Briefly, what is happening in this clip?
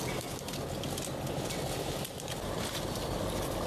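Close rustling of leaves and twigs with many sharp cracks and snaps as clusters of berries are pulled off a fruit tree by hand.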